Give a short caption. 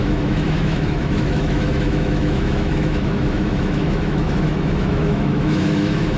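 Chevrolet Opala 250 race car's inline-six engine at racing revs, heard from inside the stripped cabin.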